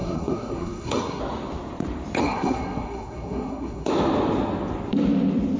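Tennis balls struck with rackets and bouncing on the court during a slice drill: several sharp knocks a second or so apart, each with a short echo from the indoor hall.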